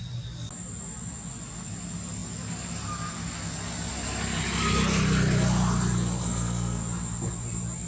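A motor vehicle passing: its engine hum and road noise swell to a peak about five seconds in, then fade.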